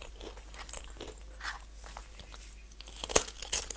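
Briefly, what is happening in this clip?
Close-miked crunching and chewing of Nutella & Go breadsticks.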